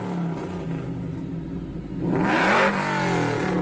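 Ford F-150 pickup's engine, heard at its exhaust, idling then blipped once in neutral about two seconds in, the pitch rising quickly and falling straight back to idle.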